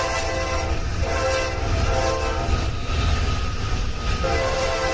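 A train horn sounding in long held blasts with short breaks between them, over the low rumble of a train running on the rails.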